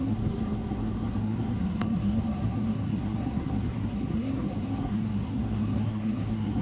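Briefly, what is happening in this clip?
Cabin noise of a Boeing 777-300ER on the ground with its GE90 engines at idle: a steady low drone with a faint steady whine above it, not building up.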